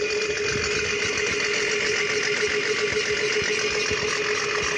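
Solar-powered electric motor driving a water piston pump, running steadily with a constant mid-pitched hum. The pump will not draw water unless it is primed by hand each day.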